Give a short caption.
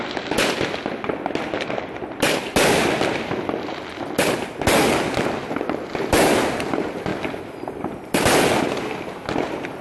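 Fireworks going off.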